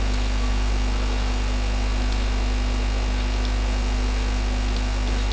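Steady electrical mains hum in the recording, with a low buzz and a faint hiss, and a few faint clicks near the middle and end.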